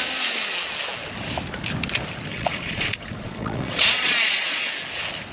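Wind gusting across the microphone in two swells, with a few sharp clicks in between.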